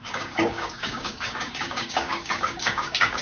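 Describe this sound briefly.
Soft, irregular splashing and sloshing of bathwater in a small plastic tub as a cat is bathed in foamy water.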